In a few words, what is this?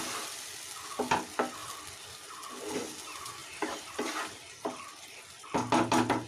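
stirring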